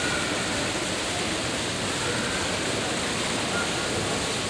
Stadtkern, Essen, Deutschland - essen, shopping mall, fountain
Inside the shopping mall Limbecker Platz. The sound of people, the rolling staircase and a fountain that is located in the centre of the architecture.
Im Einkaufszentrum Limbecker Platz. Der Klang von Menschen, Rolltreppen und einer Wasserfontäne aus einem Brunnen inmitten der Architektur.
Projekt - Stadtklang//: Hörorte - topographic field recordings and social ambiences
Essen, Germany, 4 April 2014